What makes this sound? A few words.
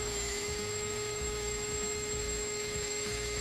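drill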